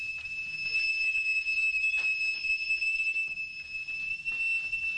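Stovetop whistling kettle screaming at the boil: one steady, piercing high whistle held throughout.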